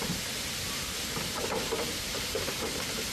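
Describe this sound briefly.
Scattered knocks and taps, about seven at uneven intervals.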